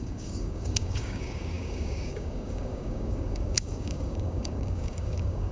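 Wind buffeting the microphone: a steady, fluttering low rumble, with a few sharp clicks about half a second in and again about three and a half seconds in.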